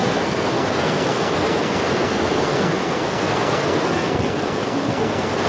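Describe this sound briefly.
Mountain stream rushing over boulders and small cascades: a steady, dense noise of white water.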